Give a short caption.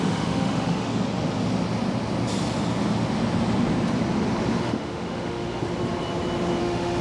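Amtrak Amfleet passenger coaches rolling slowly past: a steady rumble of steel wheels on rail, with thin, faint wheel squeals now and then.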